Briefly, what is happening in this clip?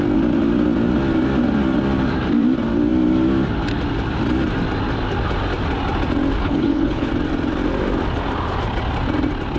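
Enduro motorcycle engine ridden off-road, the revs constantly rising and falling as the throttle is opened and shut, with many brief dips as it is backed off.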